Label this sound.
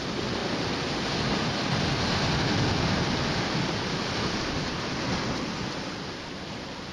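sea waves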